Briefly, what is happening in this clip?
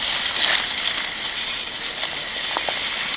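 A large paper map rustling and crackling as it is handled, in two spells of crinkling with sharp crackles.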